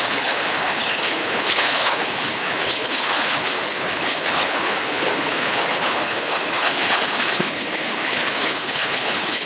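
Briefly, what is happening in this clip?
Intermodal freight train rolling past at speed: a steady rush and rattle of steel wheels on rail from double-stack container well cars and trailer-carrying flatcars, with thin high wheel squeal at times.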